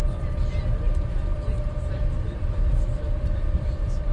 vancouver, seabus to north vancouver, on it's way
sound of the motor and people talking in the sea bus cabin
soundmap international
social ambiences/ listen to the people - in & outdoor nearfield recordings